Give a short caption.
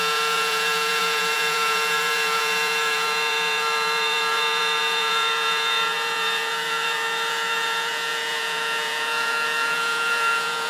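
An RC dump truck's electric lift motor whining steadily as it tips the dump box up. It starts abruptly with a brief rise in pitch.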